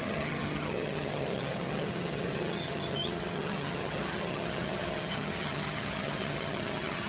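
Road traffic on a wet road: a heavy vehicle's engine drones steadily over the hiss of tyres on the wet surface.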